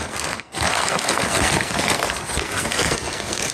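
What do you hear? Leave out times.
Crumpled brown kraft packing paper crinkling and rustling as it is grabbed and pulled out of a cardboard box by hand.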